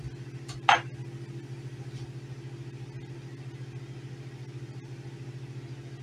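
A steady low hum, like that of a running appliance or fan, with one brief sharp sound about a second in.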